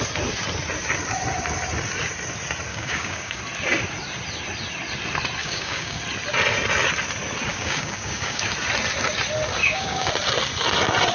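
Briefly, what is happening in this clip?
Outdoor ambience around a wood cooking fire: a steady high hiss, scattered faint short animal calls, and a few sharp cracks from the burning wood.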